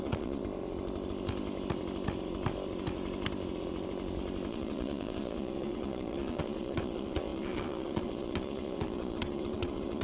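Gasoline chainsaw running steadily at high revs, cutting into a tree trunk to free another saw's pinched bar, with sharp ticks now and then.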